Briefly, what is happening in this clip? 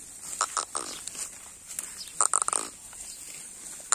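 Sounds from a herd of Kankrej cattle.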